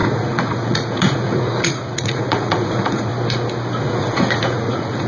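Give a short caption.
Light, scattered clicks and taps of small metal parts and a screwdriver on a Holley 600 carburetor as its choke housing is unbolted and taken apart.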